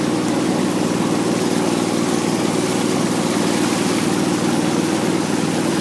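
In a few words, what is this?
boat engine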